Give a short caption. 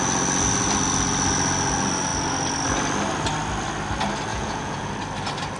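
Kubota farm tractor diesel engine running, with a high, steady whistle above the engine note throughout.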